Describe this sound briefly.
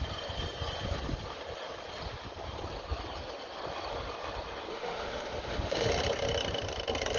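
Aster Gauge 1 live-steam model of the SBB E3/3 'Tigerli' tank locomotive running with its train of coaches. The sound is its small steam engine's exhaust and the wheels running on the rails, louder in the stretches where it passes close.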